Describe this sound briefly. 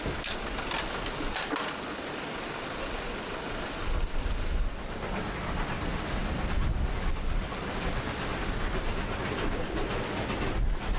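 Wind buffeting the microphone.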